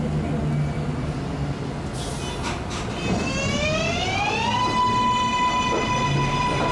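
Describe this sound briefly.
R188 subway train accelerating.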